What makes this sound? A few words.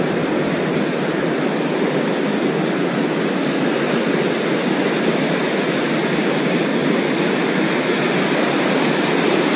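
ocean surf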